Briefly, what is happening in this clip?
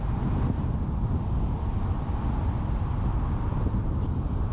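Car on the move.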